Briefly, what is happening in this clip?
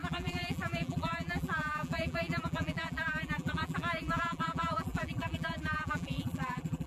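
Engine of a motorised outrigger boat (bangka) running steadily under way, a constant low drone.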